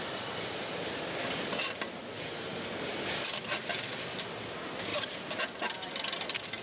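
Arena crowd noise with repeated clanks and knocks from the steel high bar and its cables as a gymnast swings through his routine.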